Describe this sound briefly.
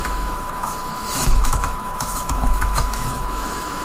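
Computer keyboard being typed on: irregular, scattered keystrokes.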